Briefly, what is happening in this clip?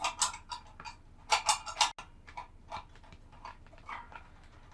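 Replacement snap-action microswitch, the space heater's normally closed tip-over switch, clicking irregularly as a finger presses its plunger.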